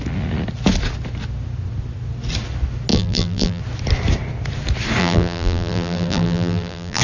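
Close-miked handling noises: three sharp clicks about a quarter second apart a little past the middle, then a short rustle near the end.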